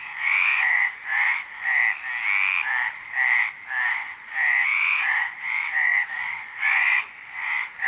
Saint-Clément-des-Baleines, France - Midnight in St Clément